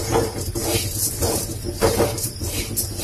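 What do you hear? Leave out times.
A spoon stirring and scraping dry grains around a metal kadhai.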